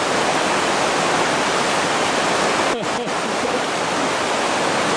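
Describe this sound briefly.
Fast mountain stream rushing over rapids.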